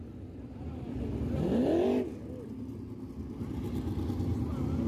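Winged dirt sprint cars' V8 engines running on the track, with a steady rumble from the field. About two seconds in, one car's engine climbs sharply in pitch as it accelerates past and then drops away. Another begins to climb near the end.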